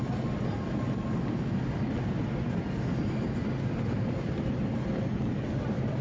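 Daffodil bulb-handling conveyor running under a suction hood that draws off loose skins and dust: a steady, dense machine rumble with the rattle of bulbs tumbling along the belt.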